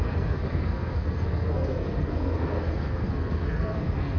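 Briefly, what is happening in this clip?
Steady rumble and rush of a passenger train coach rolling at speed, heard from inside the car.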